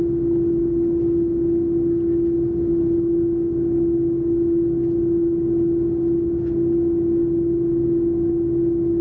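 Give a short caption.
Cabin noise of an Airbus A330-300 on the ground before takeoff, its General Electric CF6-80E1 engines at idle: a loud, steady hum of one low pitch over a rumble.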